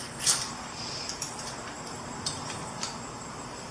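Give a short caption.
Small metal parts clicking and clinking as turn-signal mounting brackets are handled and their bolts snugged up by hand on a motorcycle's front forks.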